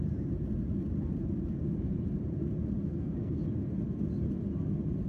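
Cabin noise of a Boeing 737-700 on its takeoff roll, heard from a seat over the wing: its CFM56 engines at takeoff thrust and the wheels rolling on the runway make a loud, steady, low rumble.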